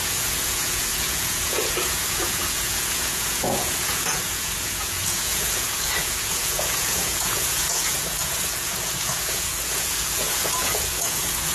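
Sliced loofah sizzling in a frying pan as it is stir-fried and turned with chopsticks: a steady sizzle with scattered sharp clicks of the chopsticks against the pan, the loudest about four seconds in.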